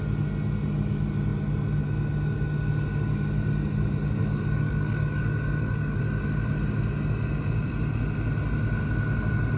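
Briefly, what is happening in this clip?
Bizon Z056 combine harvester's SW-400 six-cylinder diesel engine running steadily, with a thin high whine over its low drone, as the combine moves off across the field.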